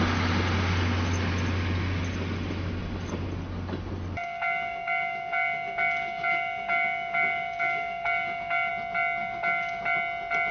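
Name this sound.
steam locomotive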